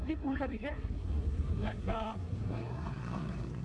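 A car driving past on the street, its engine note rising in the second half over a steady low traffic rumble. Voices speak briefly in the first half.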